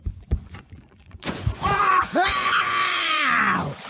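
Bare feet thudding on a wooden dock, then a long yell that rises and falls in pitch over the splash of a person jumping into a lake. It cuts off suddenly near the end.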